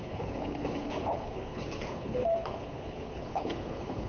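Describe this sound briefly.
Handheld radio keypad.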